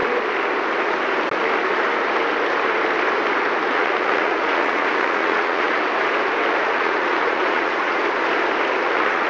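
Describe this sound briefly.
Concert audience applauding steadily, an ovation at the close of the performance.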